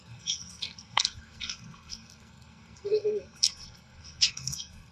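Footsteps scuffing on gritty pavement, short crisp scrapes about twice a second, with a brief squeak about three seconds in.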